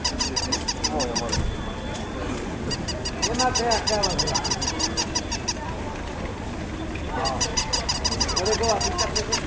Zakopane, Krupówki, Pieski Szczekające/Barking Puppy Toys
Zakopane, Poland, 20 July 2011, ~14:00